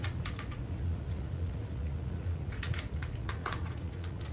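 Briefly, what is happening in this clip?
Several cats chewing and licking wet cat food off a shared platter: scattered soft, wet clicks and smacks, over a low steady hum.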